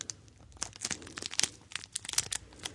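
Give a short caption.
Crinkly plastic wrapping on a translucent bar of soap, squeezed and rubbed between the fingers close to the microphone: irregular crackling in bunches, with a few short quieter pauses.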